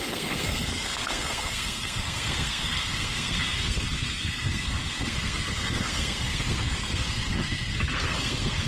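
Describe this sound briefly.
Wind buffeting the microphone of a bike-mounted camera, with mountain bike tyres rolling and the bike rattling over a dirt trail on a descent.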